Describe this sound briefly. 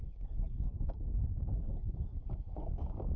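Wind buffeting the microphone in a loud, steady low rumble, with a few short clicks.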